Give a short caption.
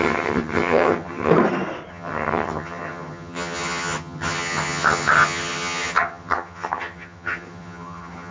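Aerosol ether can spraying in a few hissing bursts.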